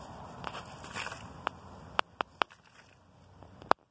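Hands pressing and crumbling loose soil around a seedling in a small plastic bucket, a soft rustle, with about five short sharp clicks in the second half.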